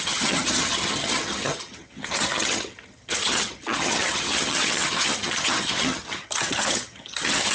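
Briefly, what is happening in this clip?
Plastic clip-lock bags of rolled clothing crinkling and rustling as they are handled and pushed into a suitcase, in irregular spells broken by a few short pauses.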